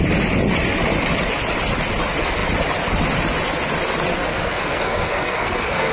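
River water rushing steadily over rocks. Two brief louder bumps stand out about half a second in.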